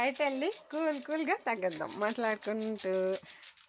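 A woman talking in Telugu in short, lively phrases.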